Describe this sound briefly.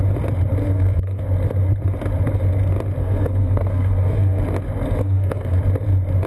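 Steady wind rush and road rumble picked up by a seat-post-mounted GoPro Hero 2 as the bicycle rolls along the road: a loud, unbroken drone with a strong low hum.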